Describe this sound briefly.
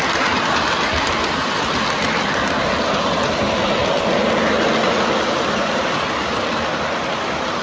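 Model train running on its track.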